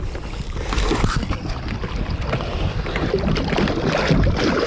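Water sloshing and gurgling around a fishing kayak, mixed with many short knocks and clatters from gear being handled on board.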